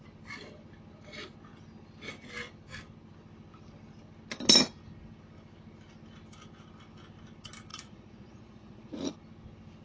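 Adjustable wrench and the steel lock nut of a motor-scooter centrifugal clutch being worked loose: scattered small metal clicks and scrapes, with one loud metallic clank about four and a half seconds in and a duller knock near the end.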